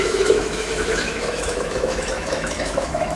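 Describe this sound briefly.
Liquid poured from a steel saucepan into a glass jug of grapes. The pitch of the pour rises steadily as the jug fills.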